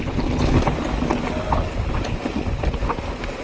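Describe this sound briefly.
Mountain bike rolling over rough, rocky trail: tyres crunching and the bike rattling with frequent short knocks and clacks, over a low rumble of wind on the microphone and a steady low buzz.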